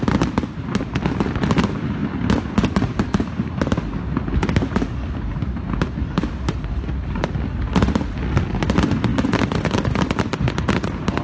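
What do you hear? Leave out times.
Fireworks display.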